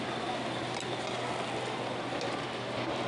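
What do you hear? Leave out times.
Batter and toppings sizzling on a hot multi-well griddle, with a few sharp taps of metal utensils against the pan over a steady background hum.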